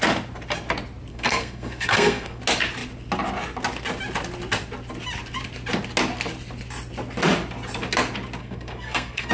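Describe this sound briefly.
Plastic covers and panels of an HP laser printer clicking and knocking irregularly as they are pressed and handled by hand to seat them with tight seams.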